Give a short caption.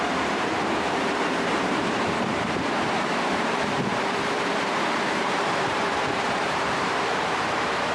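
CPTM series 9000 electric commuter train running into the platform and braking to a stop, its wheels rumbling on the rails. Several motor whines glide steadily down in pitch as it slows.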